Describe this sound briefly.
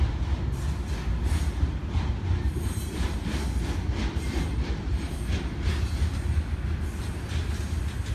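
Intermodal freight train of flatcars carrying semi-trailers rolling past, a steady low rumble with a run of wheel clicks over the rail joints.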